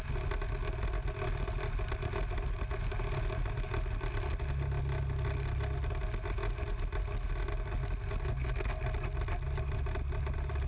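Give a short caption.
Off-road vehicle driving along a dirt trail: a loud, steady mix of engine and tyre noise with a heavy, wavering low rumble, heard from a camera mounted on the vehicle.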